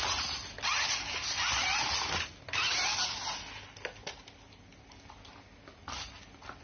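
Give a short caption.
Toy RC rock crawler's small electric motor and plastic gearbox whirring in stop-and-start bursts as it drives over gravel.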